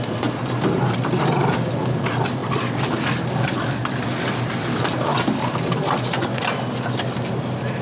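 A Boston terrier, an English bulldog and a bulldog–shih tzu mix playing and wrestling on carpet: scattered scuffles and short taps of paws and bodies, busier past the middle, over a steady low hum.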